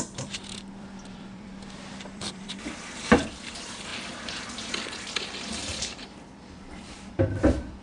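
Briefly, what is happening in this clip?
Kitchenware knocking and clattering at a sink.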